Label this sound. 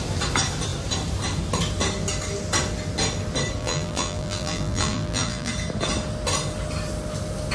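teppanyaki griddle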